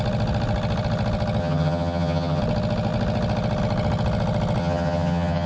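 Fishing boat's diesel engine running steadily, a fast even beat with a steady whine over it.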